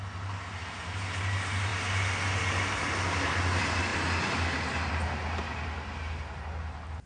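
SNCF X 72500 TER diesel railcar passing by: a steady low engine drone with rolling noise that swells to its loudest in the middle and then fades away. The sound cuts off abruptly near the end.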